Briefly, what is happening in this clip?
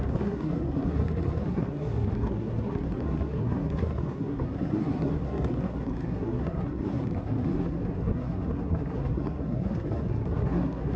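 Tracked armoured personnel carrier's diesel engine running under load as it drives over rough ground, a steady low drone with rumbling noise.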